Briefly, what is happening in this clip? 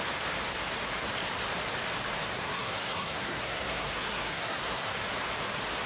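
Steady rain falling, an unbroken hiss of drops from a background rain recording.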